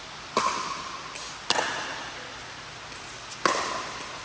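Three hollow hits of a pickleball paddle on a plastic pickleball in a rally, each a sharp pock with a short ringing tail, echoing in a large indoor court hall.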